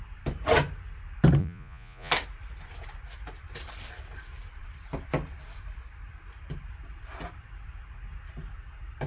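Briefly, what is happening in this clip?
A sealed cardboard box being handled on a table: scattered knocks and scuffs as it is picked up, tilted and set back down.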